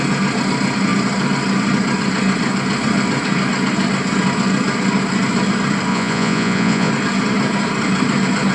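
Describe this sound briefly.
An engine running steadily at an even speed, a constant hum with evenly spaced overtones.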